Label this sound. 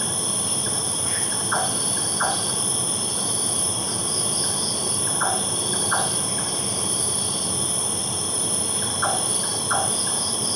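cricket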